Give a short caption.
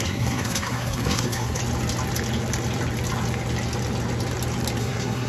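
Boiled-down maple sap running from the evaporator's brass draw-off tap into a felt filter cone, over sap boiling in the evaporator pan. A steady low hum lies underneath, with scattered small pops.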